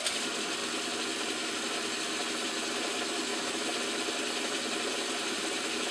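Small metal lathe running at speed, its motor and gearing giving a steady whir with several steady tones, as it spins an aluminium workpiece coated in cutting fluid. The sound starts suddenly just after the beginning.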